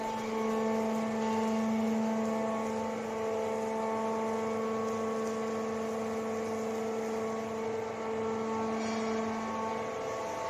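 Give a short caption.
Hydraulic power unit of a metal scrap baling press running, its electric motor and pump giving a steady hum with a whine on top.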